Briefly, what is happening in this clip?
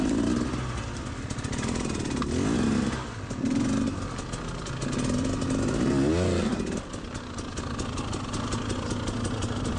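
Two-stroke KTM 250 EXC enduro bike engine being ridden over rough ground.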